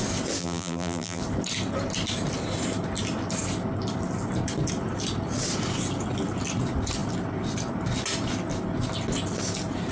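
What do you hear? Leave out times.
Two people eating curry and rice with their hands: wet chewing and lip-smacking, and fingers squishing rice into gravy on steel plates, many short wet clicks and smacks.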